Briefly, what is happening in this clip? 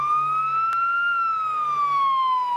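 Fire apparatus sirens responding to a call. A wail rises and falls.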